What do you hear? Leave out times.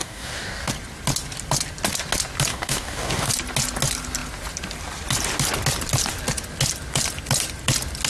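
A large knife hacking side twigs off a green branch.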